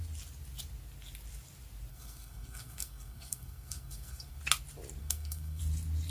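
Clear slime packed with star-shaped sequins being squeezed and stretched by hand, giving faint sticky crackles and small pops, with one sharper pop about two-thirds of the way through, over a low hum.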